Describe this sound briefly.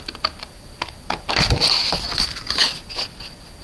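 Scissors cutting into scored card stock: faint snips and crackles of the card, with the sheet rustling as it is handled. They come in short bouts with pauses between.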